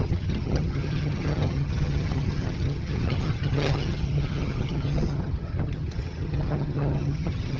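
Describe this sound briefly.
Mountain bike riding down a dirt singletrack, tyres rolling on dirt with frequent rattles and knocks from the bike over bumps, under steady wind rushing on the camera's microphone.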